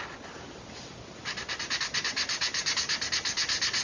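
Felt-tip marker scribbling on paper: quick, soft back-and-forth colouring strokes that start about one and a half seconds in and run on in a fast, even rhythm.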